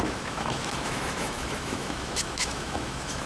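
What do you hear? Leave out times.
Pencil scratching on paper in short, quick strokes while shading fur.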